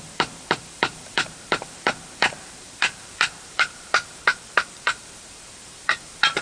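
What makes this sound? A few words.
hammer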